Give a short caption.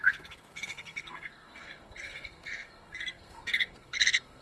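Young common mynahs calling.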